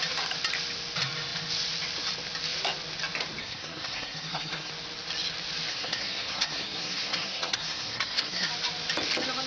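Fried rice sizzling on a steel hibachi griddle as it is stirred and chopped with metal spatulas, with frequent sharp clicks and scrapes of the spatulas on the griddle.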